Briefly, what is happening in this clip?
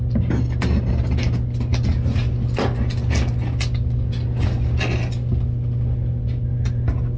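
Scissors scraping and snipping at the packing tape on a cardboard box.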